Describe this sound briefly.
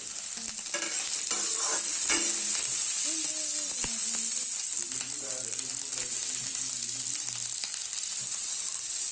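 Onions, potatoes, peanuts, peas and cauliflower frying in oil in a kadai: a steady sizzle, with a spatula stirring and scraping through the vegetables.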